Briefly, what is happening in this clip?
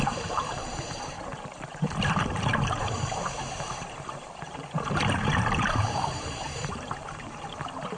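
Scuba diver breathing underwater through a regulator, heard through the camera housing.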